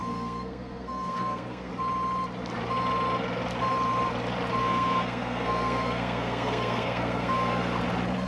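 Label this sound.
excavator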